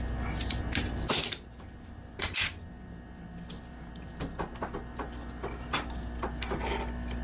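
Steel chain links of a tractor tire traction device clinking and rattling as they are handled and fitted around the tire, with two sharper clanks about one and a half and two and a half seconds in. A low steady hum runs underneath.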